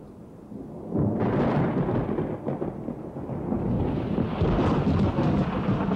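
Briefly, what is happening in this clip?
Thunderstorm.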